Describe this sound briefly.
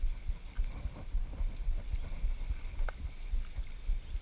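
Low, irregular rumbling buffeting from wind and handling on a rod-mounted action camera's microphone as a spinning reel is cranked to bring in a fish, with a few faint clicks.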